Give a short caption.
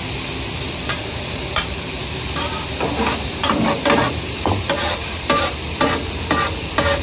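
Beaten eggs sizzling as they are poured onto a hot flat-top griddle slick with beef tallow and oil.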